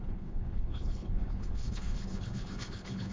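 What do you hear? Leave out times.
1,500-grit diamond hone on a KME guided-rod sharpener rasping along a steel knife edge with light pressure: a few strokes.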